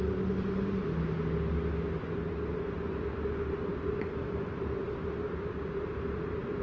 Strawinskylaan, Amsterdam, Netherlands - WTC airco
Drone of airconditioning from the WTC building